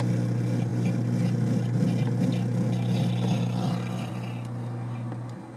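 Laundry Alternatives compact washing machine draining its rinse water: a steady motor hum with the rush of water being sucked out of the tub, easing off and getting quieter over the last couple of seconds as the tub empties.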